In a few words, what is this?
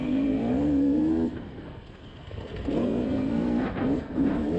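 dirt bike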